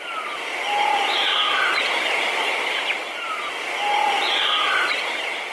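Outdoor nature ambience: several birds calling over a steady hiss, swelling and fading. The same stretch of calls comes round again a little over three seconds later, as in a looped recording.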